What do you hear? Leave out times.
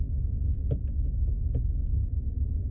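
Heavy Scania truck's diesel engine idling, a steady low rumble heard from inside the cab.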